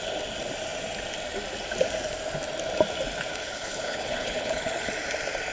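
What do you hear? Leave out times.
Water heard underwater from just below the surface: a steady muffled gurgling and sloshing with a steady hum beneath it, broken by occasional sharp knocks.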